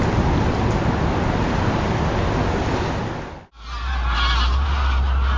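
Steady rush of sea surf, then after a sudden cut about three and a half seconds in, a flock of large birds calling repeatedly in flight over a low steady hum.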